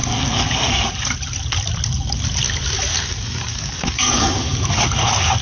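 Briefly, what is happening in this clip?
Shallow creek water trickling slowly through a small gold sluice box, with a few sharp clicks scattered through it.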